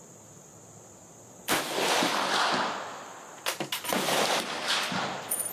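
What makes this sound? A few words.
rifle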